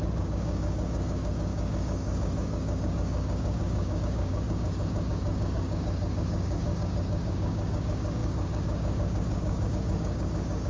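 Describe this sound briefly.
CNC turret punch press punching slots into stainless steel sheet: a rapid, steady run of metal-on-metal punch strokes, loud and even.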